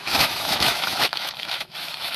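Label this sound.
paper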